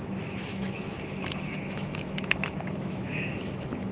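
Scattered light clicks and crinkles as hands handle tissue paper and a plastic zip-lock bag, over a steady background.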